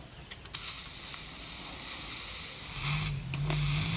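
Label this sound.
gas torch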